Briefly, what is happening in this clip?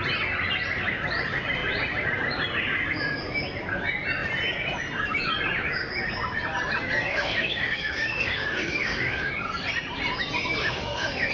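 Caged white-rumped shamas (murai batu) singing without a break, several birds at once, in a dense tangle of rapid chirps, whistles and harsh squawks.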